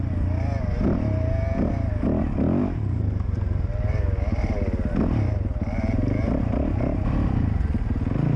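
Dirt bike engine at close range, its pitch rising and falling as the throttle is worked on a rough trail.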